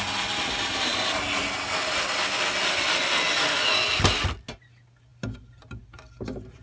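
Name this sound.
drill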